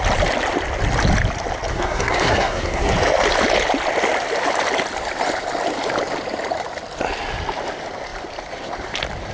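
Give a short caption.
Shallow river water sloshing and trickling at a shingle edge, with splashes as a wels catfish is drawn through the shallows onto the bank.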